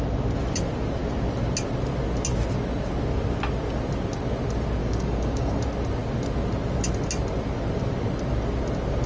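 A handful of light, sharp clicks as fingers work small parts of a Panasonic cordless phone's charging cradle during contact cleaning, over a steady low hum. Two of the clicks come close together about seven seconds in.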